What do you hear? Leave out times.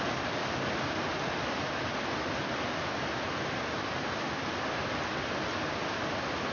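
Heavy thunderstorm downpour falling steadily, a constant even hiss of rain with no thunder claps.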